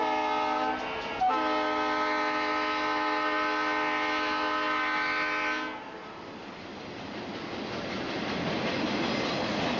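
Conrail diesel locomotive air horn sounding a short blast and then a long one. As it stops, the rumble and clickety-clack of the trailer-on-flatcar cars rolling past builds up.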